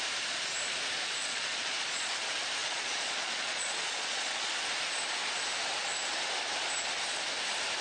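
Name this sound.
waterfall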